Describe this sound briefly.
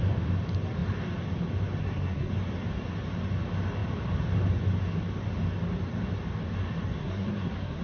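Running noise heard inside an InterCity passenger coach: a steady low rumble of wheels on rail with a hum.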